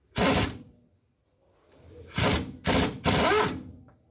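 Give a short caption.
Würth impact wrench hammering on the flange bolts of a truck's driveshaft universal joint in four short bursts, the last the longest.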